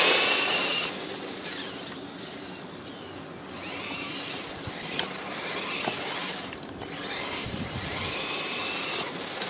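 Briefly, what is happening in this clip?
Traxxas 1/16 Mini E-Revo electric RC truck driving on loose dirt: the motor and gears whine, rising and falling with the throttle, over the hiss of the tyres.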